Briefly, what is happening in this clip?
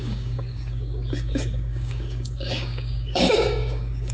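Newborn Jack Russell Terrier puppies giving a few faint, short squeaks, over a steady low hum.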